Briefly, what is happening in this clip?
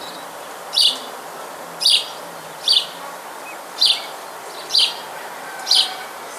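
Birds calling.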